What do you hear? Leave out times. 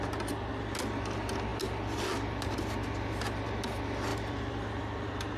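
A disc and its slim plastic DVD case being handled.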